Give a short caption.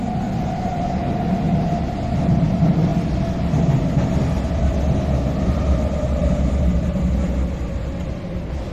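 Athens Metro Line 2 train running between stations, heard from inside the carriage: a steady low rumble of wheels on track.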